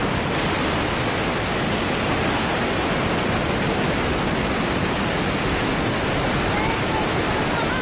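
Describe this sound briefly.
Steady rush of a large waterfall, Iguazu Falls: an even, unbroken roar of falling and churning water.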